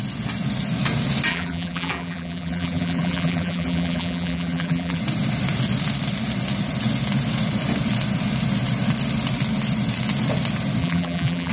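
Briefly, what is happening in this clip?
Food sizzling on a large iron griddle while metal spatulas scrape and toss it.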